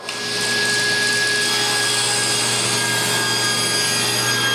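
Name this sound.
table saw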